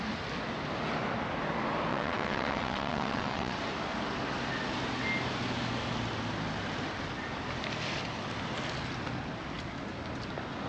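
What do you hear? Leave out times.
Road traffic.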